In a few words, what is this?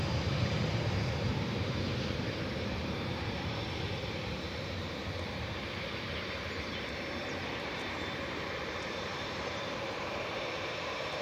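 jet engine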